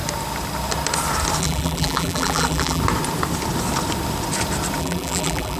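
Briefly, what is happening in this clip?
Handling noise.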